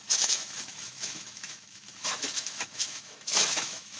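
Bubble wrap crinkling and rustling as it is pulled off a package, in several short bursts, the loudest near the end.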